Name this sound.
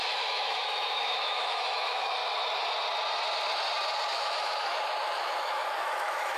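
model train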